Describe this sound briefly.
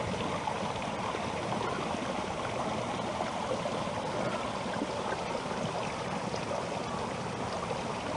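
Water pouring from a bamboo spout into a stone basin.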